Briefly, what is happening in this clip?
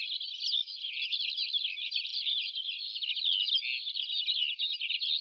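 Dense chorus of many small songbirds chirping and twittering together: a continuous crowd of quick, high, sweeping notes.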